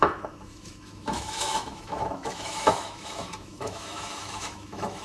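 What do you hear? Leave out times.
A silicone pastry brush knocks and scrapes in a small ceramic bowl.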